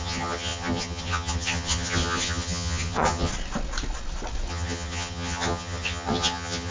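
Eating sounds: wet chewing and lip-smacking as two people eat masala dosa by hand, with many small irregular clicks and one sharper click about three seconds in.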